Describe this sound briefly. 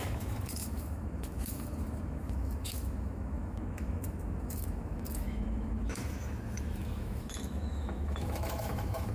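Small steel tools clinking and tapping against a metal lathe and its tool post, a dozen or so sharp clicks spread over a low steady hum.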